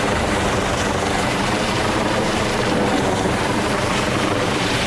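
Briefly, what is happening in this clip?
US Coast Guard MH-65 Dolphin helicopter hovering close overhead, a loud steady rotor and turbine drone.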